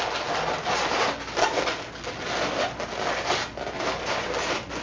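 Inflated 260 latex balloons rubbing against each other in a steady scratchy rustle as a balloon piece is worked and tucked in between the segments of a twisted balloon sculpture.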